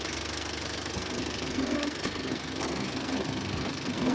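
Isuzu light truck's diesel engine idling steadily.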